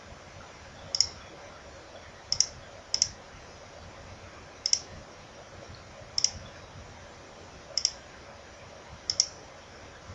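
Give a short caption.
Computer mouse clicking.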